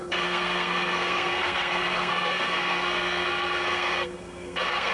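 Kansas City Southern diesel locomotive's air horn sounding one long blast, then a short one near the end, over the steady running of its engine.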